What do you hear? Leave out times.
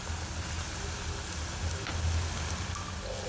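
Small dough balls (bolinhos de chuva) deep-frying in hot oil: a faint, steady sizzle with a couple of small pops.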